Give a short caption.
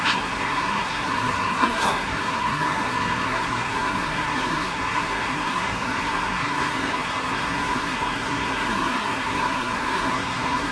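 Milling machine running with a steady multi-tone hum.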